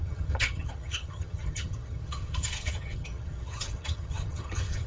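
Close-miked chewing of soft sweet persimmon: irregular wet mouth clicks and smacks, several a second, over a steady low hum.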